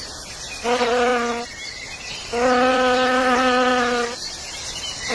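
Wasp's wings buzzing in flight at a steady pitch, in bouts of one to two seconds that break off and start again several times as it comes and goes.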